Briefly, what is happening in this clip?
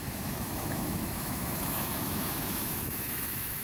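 Small ocean waves breaking and washing up over a pebble beach.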